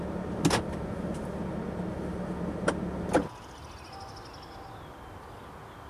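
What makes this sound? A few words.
hum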